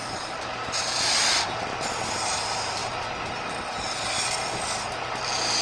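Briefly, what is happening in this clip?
Wood lathe running with a steady hum while a hand chisel cuts a spinning wooden charpai leg, in several short hissing scrapes as shavings fly off.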